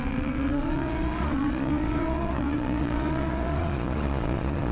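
BMW S1000RR inline-four sport bike engine accelerating hard. Its note climbs and drops with upshifts about a second and a half and two seconds in, then holds steady. Wind rushes over the helmet camera throughout.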